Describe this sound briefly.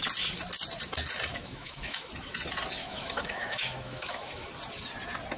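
Allen key and spanner clinking and scraping on a dirt bike's rear brake pedal pivot bolt as the bolt is undone: scattered sharp metallic clicks and taps.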